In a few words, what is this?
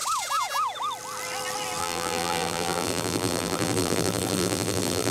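siren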